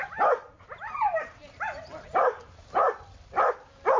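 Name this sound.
dog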